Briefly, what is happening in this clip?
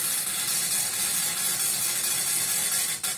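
Wilesco live-steam model engine running, a steady loud hiss of steam with a light mechanical rattle.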